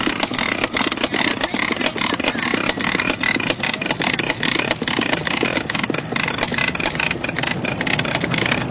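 Hard plastic wheels of children's ride-on toys rolling over asphalt, a kid's bike with training wheels and a plastic ride-on tricycle. The sound is a loud, dense, irregular gritty rattle that stops near the end.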